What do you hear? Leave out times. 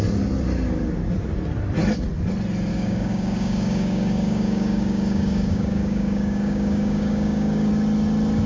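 Ford Maverick GT engine pulling up through the gears.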